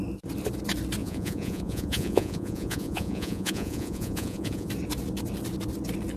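Gloved hands kneading a warm churros dough over cling film: soft, irregular crinkling and squishing, a dense run of small clicks, over a steady low hum.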